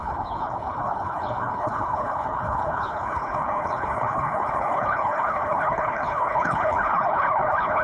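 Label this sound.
siren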